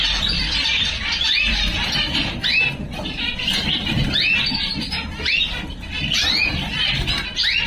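Cage birds in an aviary chirping: short upward-sweeping calls, often in pairs, every second or so, over a busy background of softer twittering.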